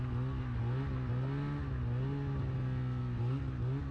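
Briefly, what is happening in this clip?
Widetrack snowmobile engine running under constantly changing throttle, its pitch rising and falling again and again as the sled works through deep fresh snow.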